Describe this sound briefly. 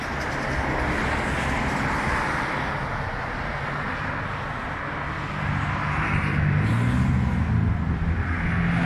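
Road traffic.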